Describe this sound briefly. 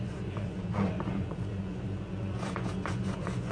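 Knife slicing through a loaf of banana bread: short crackly sawing strokes through the crust in a few separate bursts, the blade meeting the plastic cutting board. A steady low hum runs underneath.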